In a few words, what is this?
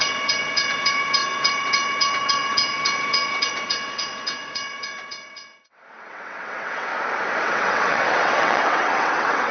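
crossing bell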